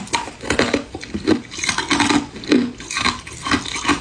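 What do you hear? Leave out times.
Thin shards of ice being bitten and chewed in the mouth.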